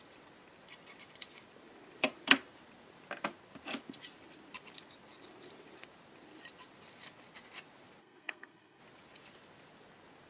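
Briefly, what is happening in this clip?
Small metal parts of a vintage car number plate lamp and its glass lens clicking, tapping and scraping as they are handled and set down on a wooden table. Scattered light clicks throughout.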